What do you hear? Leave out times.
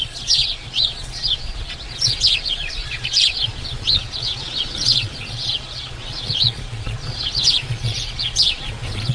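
Dense chorus of short, high chirps, with a steady low rumble beneath.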